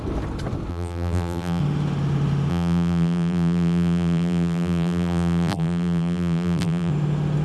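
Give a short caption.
Vehicle engine and road noise heard from inside the cab while driving: a steady low drone that jumps abruptly to a new pitch several times.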